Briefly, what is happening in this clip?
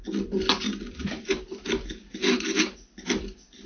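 Irregular knocks, taps and scraping from hands-on work on an old 5-ton hydraulic jack, with many short clicks and a few louder knocks.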